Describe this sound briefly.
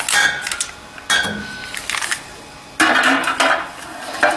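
Glass wine bottles knocking and clinking against the stainless steel trough of a wine-capsule shrink machine and against each other: a string of sharp, irregular clanks with a short metallic ring.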